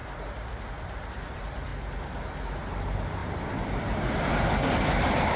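Newag Dragon 2 freight locomotive and its wagons approaching and passing at speed. The rolling rumble grows steadily louder and is loudest from about four and a half seconds in, as the wagons go by.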